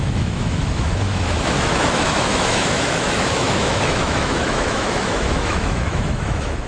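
Ocean surf washing and breaking on a sandy beach, a steady rushing noise, with wind rumbling on the microphone. It fades out near the end.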